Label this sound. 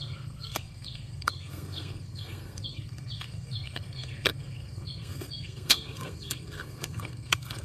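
chirping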